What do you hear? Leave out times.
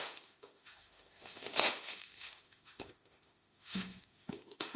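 Clear plastic shrink-wrap being torn and peeled off a small cardboard smartwatch box, crinkling in short bursts with clicks and scrapes from the box being handled.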